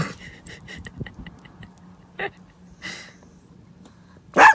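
Small dog giving one sharp, loud bark near the end, after a stretch of faint light jingling from its collar tags.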